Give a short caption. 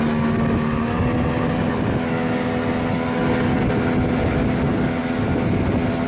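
Motorboat engine running steadily at cruising speed, a constant drone, with the rush of water from the churning wake beneath it.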